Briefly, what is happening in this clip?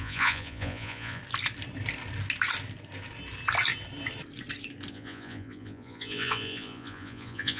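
Hands swishing and rubbing split toor dal (pigeon peas) in a bowl of water to wash it: irregular small splashes and drips.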